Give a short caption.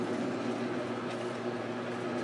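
Precision Matthews 1236-T lathe running in reverse with a steady hum. A Stanley hacksaw blade is held against the spinning 304 stainless steel bar and cuts through the core left by the parting tool.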